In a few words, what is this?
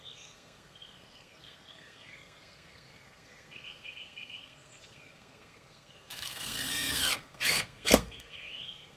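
power tool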